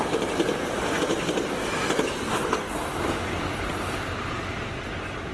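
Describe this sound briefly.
Train air horn sounding a chord of several notes.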